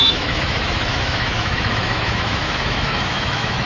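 Traffic in heavy rain: auto-rickshaw and car engines running over a steady hiss of rain and tyres through standing water, with one brief high beep near the start.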